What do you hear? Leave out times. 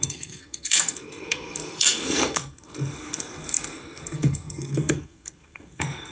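Heavy-gauge silver chain being twisted by hand into curb chain, one end held in a bench vise and the other in locking pliers: irregular metallic clinks and scrapes of the links and tools, in short spells with pauses between.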